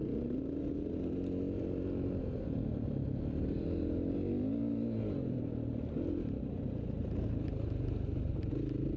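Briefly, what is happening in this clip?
Dirt bike engine revving hard and backing off again and again as it is ridden round a motocross track, heard close up from the rider's helmet camera.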